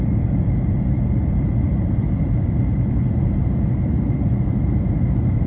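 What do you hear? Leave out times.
Cabin noise inside a Boeing 737-900ER airliner: a steady, loud rumble of the engines and airflow, with a thin steady high tone above it that never changes.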